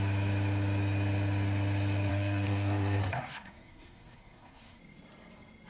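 Electric vacuum pump motor running with a steady hum, then switched off about three seconds in and cutting out quickly to a faint hiss. A few light clicks follow near the end as the pump's valve is handled.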